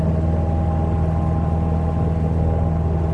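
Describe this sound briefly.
Cessna 172M Skyhawk's Lycoming O-320-E2D four-cylinder air-cooled engine and McCauley fixed-pitch propeller running steadily in flight, a constant drone heard inside the cabin.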